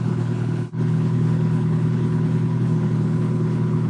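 Car engine idling steadily, heard from inside the cabin as an even low hum, with a momentary dropout about a second in.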